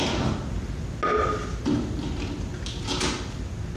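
A light knock with a brief ring about a second in, then a few faint ticks, as a wooden mallet and a chisel are handled between strikes.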